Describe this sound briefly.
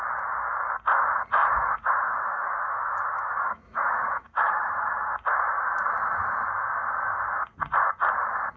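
Shortwave receiver static: a steady, narrow hiss from the Hanrongda HRD-747 in single-sideband mode, cut by over a dozen brief dropouts and clicks as the frequency is stepped with the buttons.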